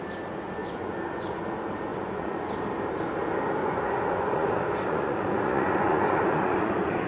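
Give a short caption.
Airbus A320 airliner on final approach with landing gear down, its jet engines' rushing noise growing steadily louder as it comes closer, with a steady high whine on top.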